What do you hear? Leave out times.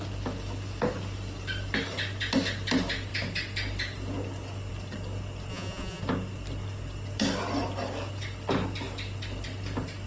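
Tomato meat sauce sizzling and bubbling in a frying pan on a gas burner.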